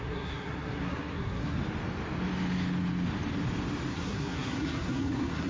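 A motor vehicle's engine humming over a steady low rumble, growing louder about one and a half seconds in and then holding.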